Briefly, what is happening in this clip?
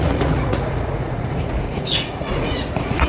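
Small cage birds chirping: a few short, separate calls.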